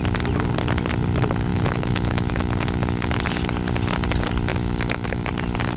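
Rain pattering on open pond water, a dense scatter of small sharp drop hits, over a steady low hum.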